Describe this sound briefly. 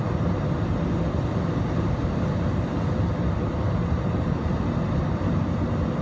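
Steady cabin noise of an Airbus A320-216 airliner in flight, heard from a window seat over the wing: the even drone of its CFM56 turbofan engines and the rush of air, with a few steady hum tones in it.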